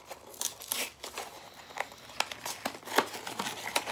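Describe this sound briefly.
Plastic packaging of a small toy figure being torn open and crinkled by hand: a string of sharp crackles and rustles.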